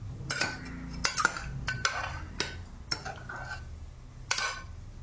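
A steel ladle clinking and scraping against a small aluminium pressure cooker while boiled pieces of goat spleen are lifted out of the cooking water. It is a string of sharp metallic clinks, several with a short ring.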